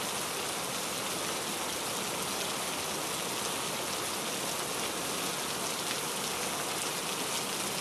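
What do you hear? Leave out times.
Steady rain: an even hiss of many small drops falling without a break.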